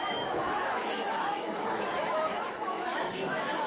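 Many voices talking at once, a steady hubbub of overlapping chatter.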